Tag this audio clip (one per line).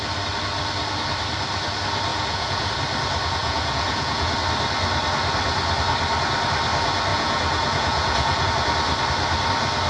faint
hiss
interference
longwave
noise
radio
shortwave
signal
tube